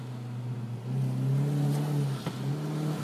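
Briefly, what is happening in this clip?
Ford Mustang 5.0's V8 being revved hard through donuts, heard through the windshield of a nearby parked car.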